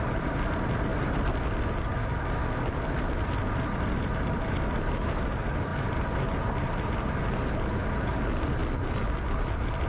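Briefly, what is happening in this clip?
Wind rushing over a bicycle-mounted camera's microphone at racing speed, about 25 to 32 mph, a steady rushing noise with a faint hum from the bike's tyres and drivetrain underneath.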